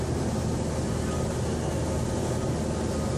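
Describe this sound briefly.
Grumman light plane's piston engine and propeller at steady cruise, heard from inside the cabin as an even, unchanging drone.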